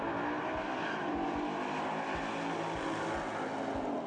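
Dodge Challenger Drag Pak race car's engine at full throttle on a drag-strip run, a loud, steady, rasping drone that begins to fade at the very end.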